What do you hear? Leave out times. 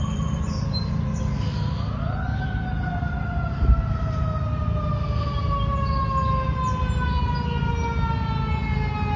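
Fire truck siren in a slow wail: its pitch falls, climbs again.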